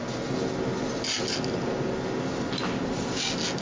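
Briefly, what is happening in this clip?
Lego Mindstorms NXT servo motors whirring as a homemade copier runs, the motor tone shifting in pitch a few times.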